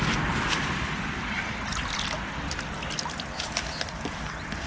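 Damp, crumbly groundbait being worked by hand in a bowl, giving a scatter of small crackles and ticks from about two seconds in. Under it a low rumble fades away over the first couple of seconds.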